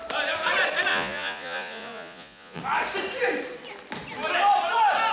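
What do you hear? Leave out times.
A basketball bouncing on a wooden gym floor during play, with players' voices calling out over it, in a reverberant sports hall.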